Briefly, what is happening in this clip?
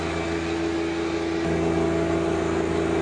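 John Deere 1025R compact tractor's three-cylinder diesel engine running steadily under load as it tows a heavy pickup truck up a slope on a tow strap, not straining.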